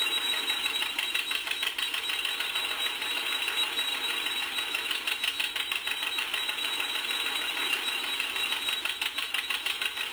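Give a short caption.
A 1947 John Deere D's two-cylinder engine, converted to LP, popping steadily under the load of belt-driving a threshing machine. The Keck-Gonnerman thresher clatters along with it in a fast, even rhythm.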